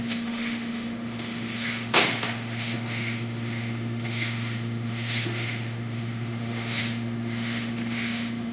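Cotton martial-arts uniforms rustling and bare feet scuffing on mats as two people grapple, in short swishes every second or so, with one sharp slap about two seconds in. A steady low hum lies underneath.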